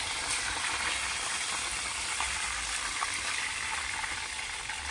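Silver snapper pieces frying in hot oil in a pot, a steady sizzle, with a few light clicks of a utensil against the pot.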